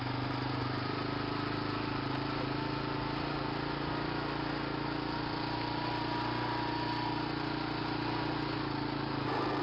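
ATV (four-wheeler) engine running steadily while being ridden, picking up a little about nine and a half seconds in.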